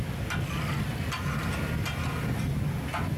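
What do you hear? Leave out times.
Metal spatulas striking and chopping on a large iron griddle as katakat is cooked: scattered clacks.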